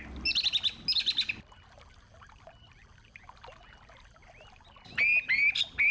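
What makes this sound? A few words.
songbird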